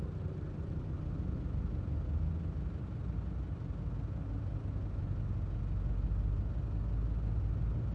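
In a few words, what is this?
diesel engine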